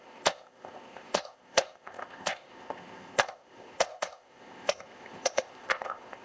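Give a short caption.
Wooden mallet striking a wood chisel and the wooden workpiece as a slot is chopped into a board.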